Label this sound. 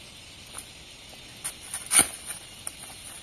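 machete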